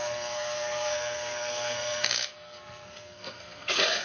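Electric hair clippers with a guard comb buzzing steadily while cutting hair. The buzz is loud at first and drops away about two and a half seconds in, and a short loud burst comes near the end.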